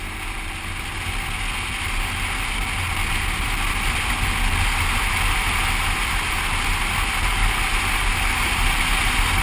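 Sidecar motorcycle riding at road speed: a steady low engine rumble under a thick rush of wind noise on a helmet-mounted camera. The noise grows louder through the first half as the bike picks up speed, then holds.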